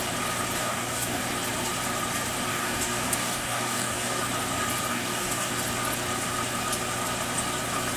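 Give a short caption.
Aquarium air pump running a set of sponge filters: a steady low hum with an even hiss of air and water, unchanging throughout.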